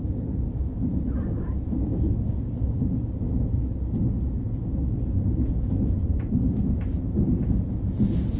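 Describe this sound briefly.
Cabin noise of a KTX train running along the line.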